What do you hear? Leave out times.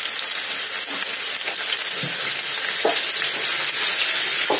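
Chopped red onions frying in hot coconut oil in a pot.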